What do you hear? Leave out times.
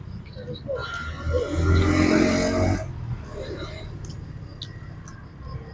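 Eating crispy fried duck by hand: small crackles and clicks of the crisp skin being pulled apart and chewed.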